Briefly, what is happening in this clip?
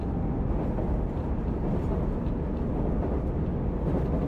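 Tobu 30000 series electric train heard from inside the motor car while running between stations: a continuous rumble of wheels on rail.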